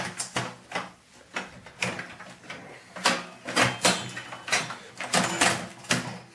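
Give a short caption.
Irregular clicks, clanks and rattles of pliers and wires against a microwave oven's sheet-metal chassis as its internal cables are pulled out.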